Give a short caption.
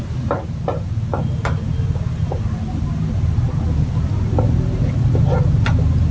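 Metal spatula scraping and clinking against a steel wok while stir-frying chopped garlic, in irregular taps, over a steady low rumble.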